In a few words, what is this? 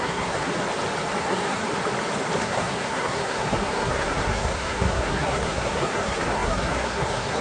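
stream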